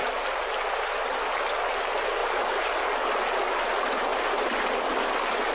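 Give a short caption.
Shallow stream running over stones: a steady rush of water that grows slightly louder as it goes on.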